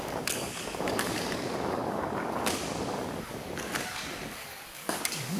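Inline hockey skate wheels rolling and scraping across the rink floor, with several sharp clacks of sticks and puck. A brief voice calls out near the end.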